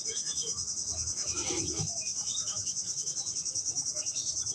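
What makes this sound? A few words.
insects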